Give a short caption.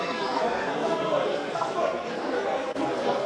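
Indistinct chatter of many spectators talking over one another near the microphone, steady throughout with no single voice standing out.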